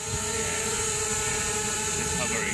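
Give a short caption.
Quadcopter drone's electric motors and propellers giving a steady whine in flight.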